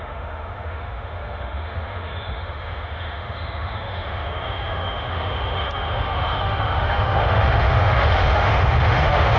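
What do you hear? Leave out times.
A Boeing 777-300ER's twin GE90 turbofans passing on arrival. A high fan whine comes first.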